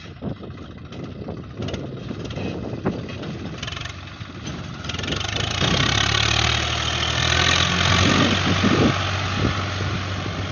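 Swaraj 744 FE tractor's diesel engine running as it pulls a trailer across soft field ground, growing louder as it comes close past about five seconds in, then easing slightly.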